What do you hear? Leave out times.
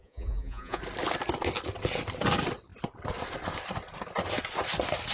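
Packing tape being slit with a small blade and torn off a cardboard shipping box, with cardboard scraping as the flaps are pulled open: irregular scratchy rips with short pauses between them.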